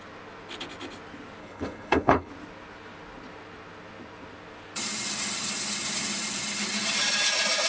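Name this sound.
lathe and bandsaw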